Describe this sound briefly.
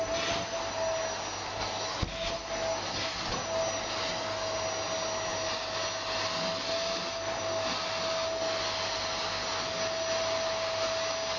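Vacuum cleaner running steadily: a constant high whine over a rushing suction noise, its pitch wobbling slightly now and then, with a few brief knocks.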